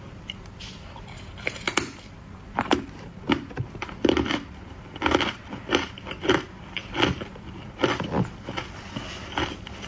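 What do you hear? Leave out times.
Hard ice coated in matcha powder being bitten and crunched between the teeth close to the microphone.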